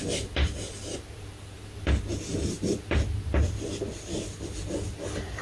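Chalk writing on a blackboard, faint: a few short sharp taps as strokes start, with light scratching between them.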